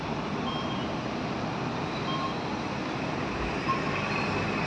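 Steady city street ambience, a constant hum of distant traffic, with a few faint short high tones now and then.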